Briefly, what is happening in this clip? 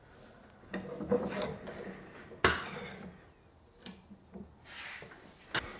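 Metal-on-metal clinks, scrapes and knocks from working a 1-ton arbor press: the aluminum part and press-in insert are set on the steel anvil and the ram is brought down onto the insert.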